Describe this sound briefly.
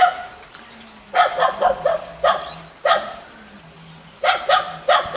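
Young Jindo dog barking in quick runs of three to six sharp barks.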